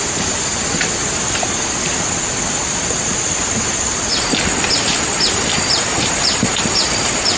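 Plantation ambience: a steady high insect drone, with a bird repeating a short falling call about twice a second from about halfway through. A few thumps stand out in the second half.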